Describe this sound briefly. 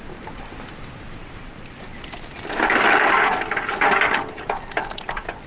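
Slotted steel ladle dipping into an aluminium basin of boiled eggs in water: splashing and the clack of eggshells knocking together and against the basin.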